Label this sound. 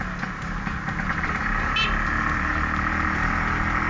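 motorcycle engine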